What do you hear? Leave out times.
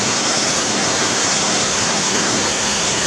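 Small cascading waterfall pouring over rock ledges into a pool.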